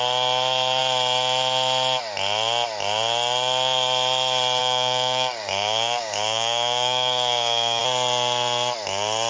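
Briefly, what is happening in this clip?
Engine-driven saw cutting large timber, running loud and steady.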